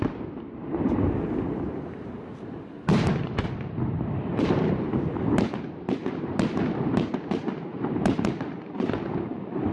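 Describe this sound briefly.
Aerial firework shells bursting in rapid succession.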